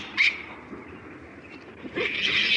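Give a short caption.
Baby baboon screaming.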